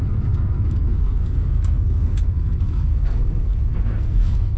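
Cabin sound of a 1980 Pontiac Trans Am's turbocharged 4.9-litre V8 driving at low speed: a steady low engine and road rumble, with a few faint ticks.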